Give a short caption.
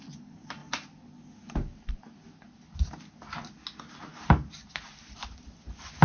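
Steel gearbox gears and shaft from a 125 pit bike being handled and slid together by hand.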